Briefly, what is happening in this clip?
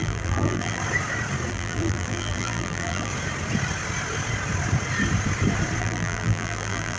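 Truck carrying a full load of cut firewood, its engine running at low speed over a rough woods trail, with irregular thumps and knocks as it goes over bumps.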